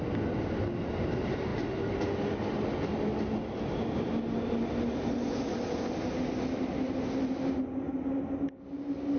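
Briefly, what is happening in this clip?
JR 205 series electric train pulling out of a station and accelerating past. Its DC traction motors whine with a pitch that climbs slowly as speed builds, over the running noise of the cars.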